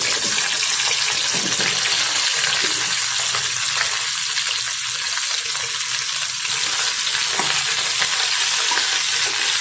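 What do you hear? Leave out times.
Cut okra frying in hot oil in a steel pan: a steady sizzle while more pieces go in and are stirred.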